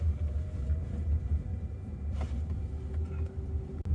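Low, steady road rumble inside the cabin of a driverless Jaguar I-Pace electric car driving on city streets, with a faint steady hum rising above it in the second half.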